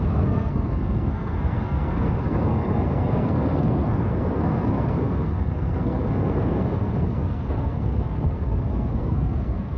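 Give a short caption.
Carbureted inline-four engine of a 1998 Yamaha YZF-R1 superbike running under way, mixed with heavy wind rush over the microphone.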